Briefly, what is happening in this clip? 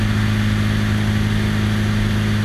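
Light biplane's piston engine and propeller droning steadily in cruising flight, with wind rushing over a wing-mounted microphone.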